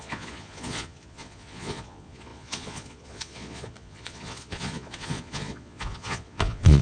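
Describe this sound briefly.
Fluffy slime being kneaded, stretched and torn apart by hand in a bowl: a continuous sticky crackling and tearing, with a handful of louder, deeper pops scattered through it.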